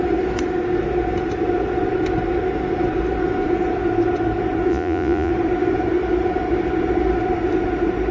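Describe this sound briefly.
Steady pitched whir from the cooling fans of a running fiber laser marking machine, with a few faint ticks as a hex key works the laser head's mounting screws.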